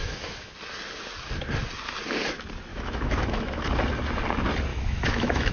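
Mountain bike riding over a rocky trail: tyres rolling and the bike rattling and knocking over rocks. Wind buffets the camera microphone, growing louder from about two and a half seconds in.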